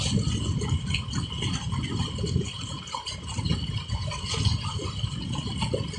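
Heavy stream of water gushing from a tube-well's steel outlet pipe into a brick water tank, a steady rushing pour with a low rumble underneath, splashing irregularly as radishes are rinsed under it.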